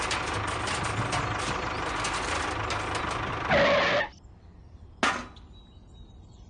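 Steady engine running as the toy tractor drives, cut off by a short loud burst a little past halfway; after that it is quiet apart from one sharp click.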